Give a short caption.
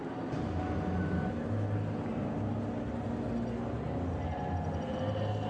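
Soundtrack of a video-monitor art installation played through its ring of screens, each running the same film out of step: a dense, steady mix of muffled voices and noise.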